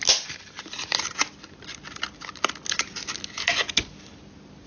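Wrapped watercolour half pans and their packaging handled by hand: a quick run of crinkles, crackles and small taps that stops about four seconds in.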